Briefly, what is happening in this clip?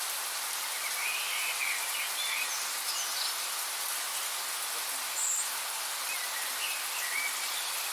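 Steady rain falling, with short bird chirps scattered over it now and then.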